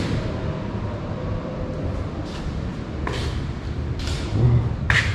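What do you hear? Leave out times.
About six light knocks and taps, irregularly spaced, over a steady low rumble.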